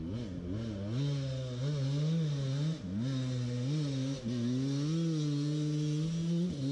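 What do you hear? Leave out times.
Two-stroke Husqvarna dirt bike engine running close by, its pitch wavering up and down with small throttle changes.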